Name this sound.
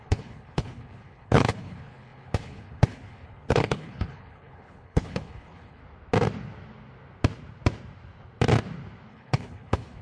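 fireworks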